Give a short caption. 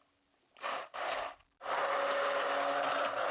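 Immersion blender pureeing tomato soup in short pulses: several brief whirring bursts.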